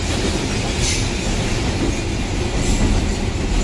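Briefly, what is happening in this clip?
Container flat wagons of a long freight train rolling past: a steady loud rumble of steel wheels on the rails, with scattered sharp clacks as the wheels cross rail joints.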